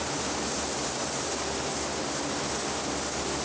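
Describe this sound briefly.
Air spray gun hissing steadily as it sprays paint onto a plastic grille, over the constant rush and low hum of a paint booth's air flow.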